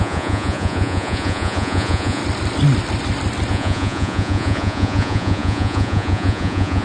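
A vehicle's engine running at low revs with a quick, even low chugging that stays steady throughout.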